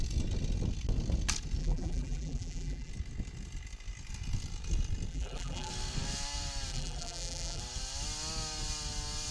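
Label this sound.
chainsaw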